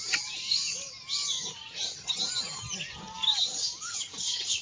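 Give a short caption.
A troop of rhesus macaques calling: many short, overlapping squeaks and chirps that rise and fall in pitch.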